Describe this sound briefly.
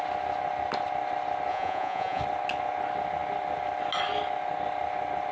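Eating at the table: a fork clinks on a plate now and then, a handful of short sharp clicks spread through, over a steady hum.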